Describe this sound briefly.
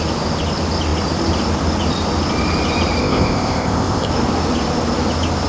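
Steady high-pitched insect trill.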